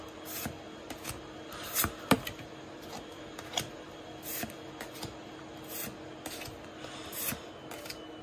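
Pokémon trading cards being slid one at a time from the back of a freshly opened booster pack to the front: a string of short, light card snaps and slides, a couple of sharper ones about two seconds in, over a faint steady hum.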